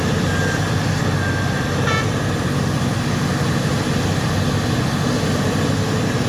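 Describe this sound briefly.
Large mining machinery running.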